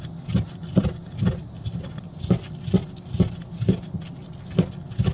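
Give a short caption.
Kitchen knife slicing through a gimbap roll and knocking on a plastic cutting board. There is a sharp tap with each cut.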